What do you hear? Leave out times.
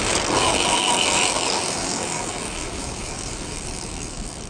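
Mountain bike rear freewheel hub ratchet buzzing as the wheel coasts.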